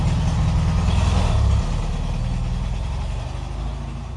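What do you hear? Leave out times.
An engine running steadily close to the microphone.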